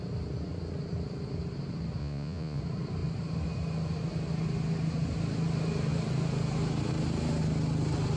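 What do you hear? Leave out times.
Outdoor ambience.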